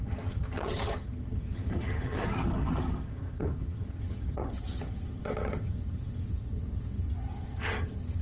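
A woman's audible breaths and gasps with a few short sharp clicks, over a steady low hum.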